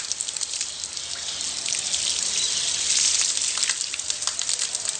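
Stream of water pouring from an overhead pipe and splashing onto a person's head and the wet concrete floor, mixed with rain pattering; the splashing swells for a moment about three seconds in.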